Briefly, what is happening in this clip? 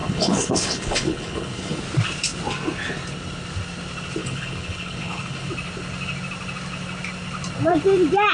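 Mostly quiet room tone with a faint steady hum, a few soft clicks and low murmurs.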